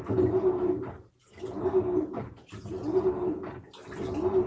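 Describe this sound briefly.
Samsung washing machine in its wash cycle.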